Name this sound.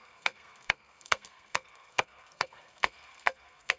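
axe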